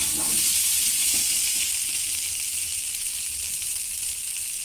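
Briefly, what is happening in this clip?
Potato chunks frying in hot oil in an aluminium pan.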